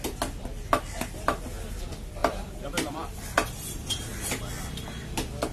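A large curved fish knife tapping and chopping against a wooden cutting block as small fish are cut, about ten sharp knocks at irregular spacing over a steady low rumble.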